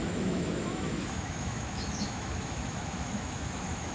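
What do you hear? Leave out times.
Outdoor ambience: a steady high insect whine over low background noise.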